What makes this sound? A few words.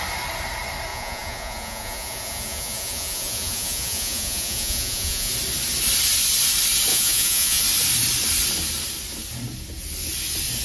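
steam locomotive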